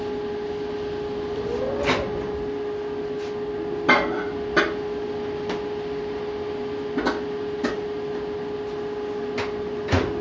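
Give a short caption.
A steady mid-pitched hum, like a running appliance, with a dozen or so short sharp clicks and knocks scattered through it.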